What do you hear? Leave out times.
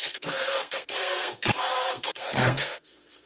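A small power tool's motor whirring in many short spurts, chopped off abruptly again and again.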